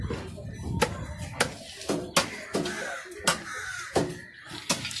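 Large knife chopping through a trevally on a wooden stump chopping block: about ten sharp chops at an uneven pace, roughly one every half second.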